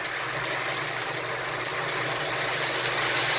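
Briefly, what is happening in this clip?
Özstar OS-100 guided roasting machine running with a steady mechanical hum and hiss as its drum turns and roasted product pours out into the tray.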